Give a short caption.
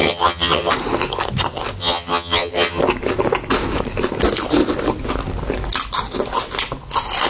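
Close-miked eating: a man biting and chewing small crisp baked choux-puff snacks (Oven Home Run Ball), with many irregular crunches and wet chewing.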